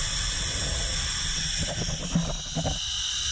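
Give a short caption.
Wind rushing over the microphone during a fast zipline ride, with the trolley's pulleys running along the steel cable as a steady high whir.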